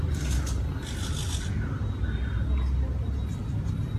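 Small hobby servo motors of a robot arm whirring in two short bursts as the arm swings out. A steady low rumble runs underneath.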